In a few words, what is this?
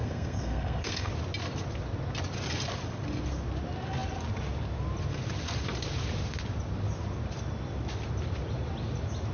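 dry leaves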